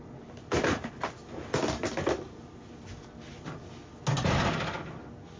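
A room door being shut: a few knocks and bumps, then the loudest thump about four seconds in as it closes.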